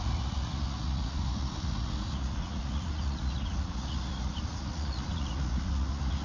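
Outdoor ambience: a steady low rumble, with a few faint, short, falling bird chirps in the middle.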